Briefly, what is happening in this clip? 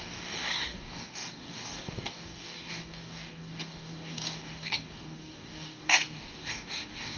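A baby's breathy grunts and snuffles while she rocks on hands and knees on a bed.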